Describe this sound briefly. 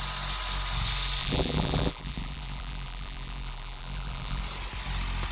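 Small handheld mini rotary buffer running steadily with a wool pad, polishing compound into the gelcoat around a boat's chrome lettering, a steady motor whine over a low hum.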